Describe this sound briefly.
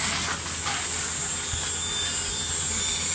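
Battery-powered toy train running on plastic track: a steady high whine and hiss from its small motor, with scattered clicks and knocks.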